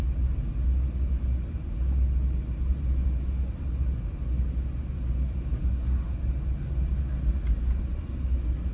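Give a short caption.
Cabin noise inside an Airbus A380 taxiing: a steady low rumble from the engines and the aircraft rolling over the taxiway, with a faint steady whine above it.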